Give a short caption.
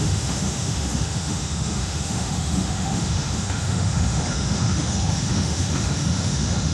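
Model goods train hauled by a steam locomotive. First comes a steady steam hiss.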